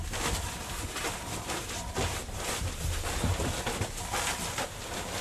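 Soft, irregular rustling of cotton bedding as a duvet insert and its cover are rolled up together on a bed.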